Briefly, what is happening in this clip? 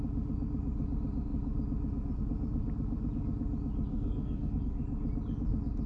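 An engine running steadily at an even speed, a constant low hum with its overtones.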